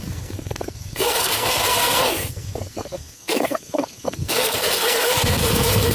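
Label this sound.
power tool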